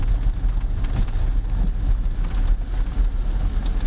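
Steady low rumble of a car being driven on a wet road, heard from inside the cabin, with an even hiss of rain and wet tyres over it.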